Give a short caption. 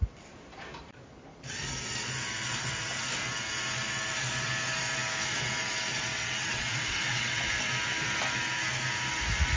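Lego Technic automaton driven by a small Lego electric motor.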